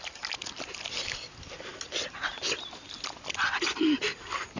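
Wet, sticky smacking and squelching of bare hands rubbing a thick red spice paste into the skin of a raw pig's head, in quick irregular clicks, with one sharper smack just before the end.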